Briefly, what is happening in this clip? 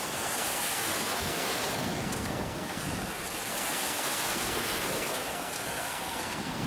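Small waves breaking and washing up on a sandy shore.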